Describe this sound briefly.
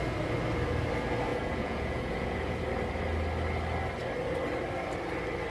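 A vehicle engine idling steadily, with a low hum and a few steady higher tones, among faint background voices.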